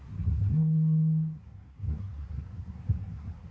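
A man's voice holding one steady hummed 'mmm' for under a second, starting about a second in, amid a few low rumbling thumps.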